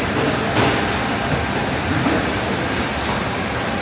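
Steady, even background noise of a factory test floor with rows of 3D printers with CFS multi-material units running, with no distinct clicks or tones.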